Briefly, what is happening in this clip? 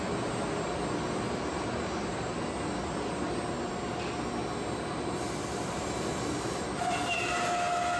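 Thermwood Model 45 CNC router running with a steady mechanical roar.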